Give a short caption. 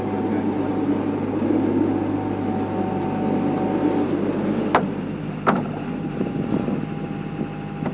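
Wood-Mizer LT70 electric band sawmill cutting along a log.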